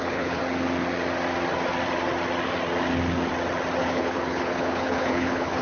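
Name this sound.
boat engine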